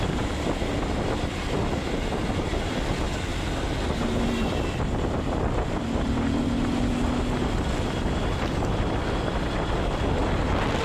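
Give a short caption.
Steady wind roar buffeting a cheap earphone microphone, mixed with road and traffic noise, with a few brief faint tones through it.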